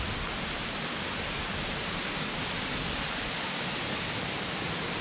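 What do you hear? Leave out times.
Steady rush of water falling at a waterfall.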